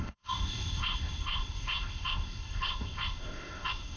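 Frogs calling at night: a short nasal, honk-like call repeated about three times a second, over a steady low hum. The sound drops out briefly about a third of a second in.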